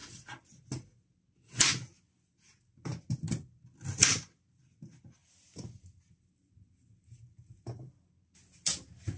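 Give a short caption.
Kitchen knife chopping peeled potatoes on a wooden chopping board.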